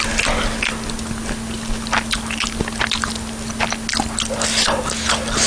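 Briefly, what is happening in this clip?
A person chewing food close to a microphone.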